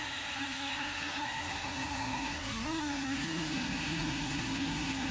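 FPV quadcopter drone's brushless motors and propellers whining steadily in flight, the pitch dipping briefly and swinging back up about two and a half seconds in as the throttle changes.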